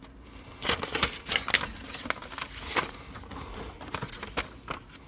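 Paper instruction sheets rustling and crinkling as they are unfolded and turned over by hand, in a string of irregular crackles that starts about a second in.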